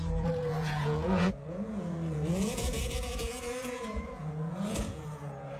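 Race car engine revving up and dropping off several times, with tyre squeal as the car slides through a drift.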